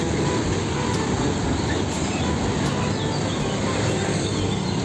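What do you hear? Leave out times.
Steady, loud rumble of a light tow truck's diesel engine and tyres on the road as it tows a wrecked truck cab.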